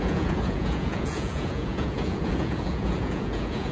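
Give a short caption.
R68 subway train rolling past on an elevated steel structure: a loud, steady rumble with wheel clatter.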